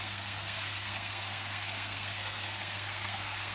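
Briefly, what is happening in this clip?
Aeration air pump humming steadily while air bubbles up through the koi pond filter chambers.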